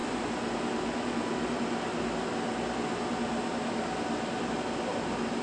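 Steady hum and rush of laboratory machinery and cooling fans, with a few steady low tones running through it and no change throughout.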